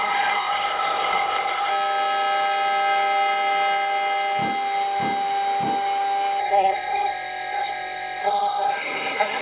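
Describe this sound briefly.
An 800 W CNC router spindle running with a steady, many-toned high whine as the machine cuts into a clamped wooden board.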